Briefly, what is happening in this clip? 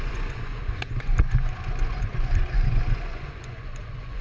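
Go-kart engine running at racing speed, its pitch rising again and again as it accelerates and dropping back between.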